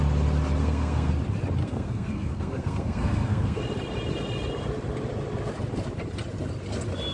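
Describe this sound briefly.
Auto-rickshaw engine running with road noise, heard from inside the open cab.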